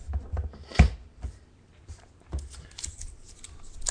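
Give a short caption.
Trading cards and plastic card cases being handled on a table.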